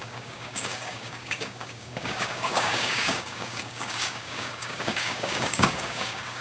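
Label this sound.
jacket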